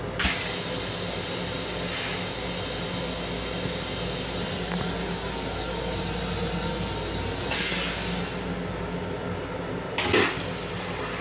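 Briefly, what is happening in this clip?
Steady running rumble of a Long Island Rail Road M7 electric railcar heard inside its restroom, with a faint steady whine, broken by several short hisses.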